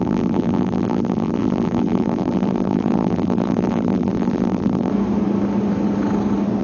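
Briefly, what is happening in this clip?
A steady mechanical hum of clinic noise, with a cat purring under it as she is stroked.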